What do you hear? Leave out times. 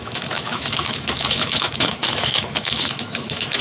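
Clear plastic packaging and a paper sticker sheet being handled and pushed into the pack, making a dense run of quick crackles and crinkles.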